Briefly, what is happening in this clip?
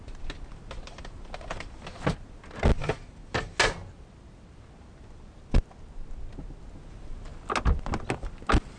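Camping gear being handled in and around a small car: irregular knocks, clunks and clicks as items are lifted and set down, with rustling in between.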